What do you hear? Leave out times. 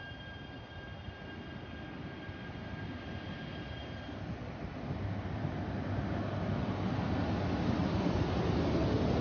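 E3-series Toreiyu Tsubasa mini-shinkansen train pulling out slowly along the platform.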